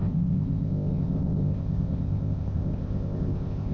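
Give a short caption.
Yamaha MT-07's parallel-twin engine running on the move, its note shifting up and down with the throttle.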